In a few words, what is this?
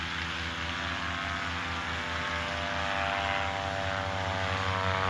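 paramotor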